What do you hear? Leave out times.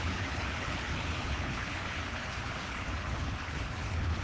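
Steady outdoor background noise: an even hiss with a low rumble beneath it, and no distinct sounds standing out.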